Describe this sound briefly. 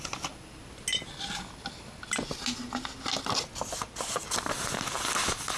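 Folded paper notes being handled and unfolded.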